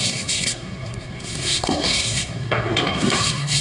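Knife slicing a peeled apple held in the hand, in a few short crisp scraping strokes, with several light clicks on a glass plate.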